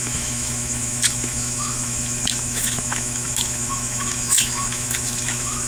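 A person eating fried dried fish (daing) with their fingers: irregular sharp crunches and mouth clicks about once a second, over a steady low electrical hum.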